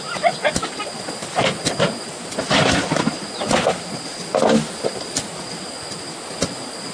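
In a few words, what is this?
wood knocking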